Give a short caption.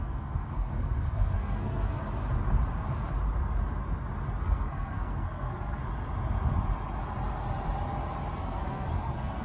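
Steady road noise from a car driving on a city street.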